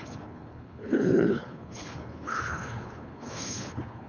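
A man's forceful breaths and grunts of effort while lifting dumbbells: several short bursts about a second apart, the last a long hissing exhale.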